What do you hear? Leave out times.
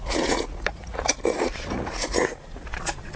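Close-miked eating sounds of instant cup noodles: irregular chewing, slurping and mouth clicks, with chopsticks stirring and scraping in the paper cup.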